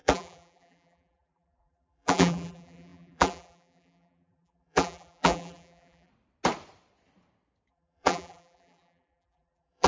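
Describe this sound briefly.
AR-15 pistol fired semi-automatically.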